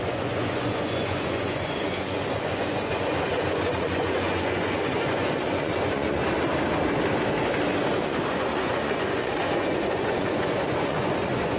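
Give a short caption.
Mixed freight train's cars (boxcars, covered hoppers and tank cars) rolling past: a steady, loud rumble with wheels clacking over the rail joints and brief high wheel squeals now and then.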